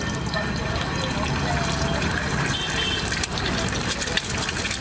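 Egg dropped into hot oil on a flat griddle, sizzling with a dense crackle of spattering oil that gets busier partway through. A steady low rumble runs underneath.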